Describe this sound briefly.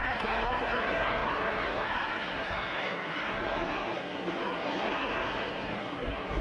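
Boeing 737-800's CFM56-7B turbofan engines running at taxi power as the airliner taxies past: a steady jet rush that swells and eases as it goes by.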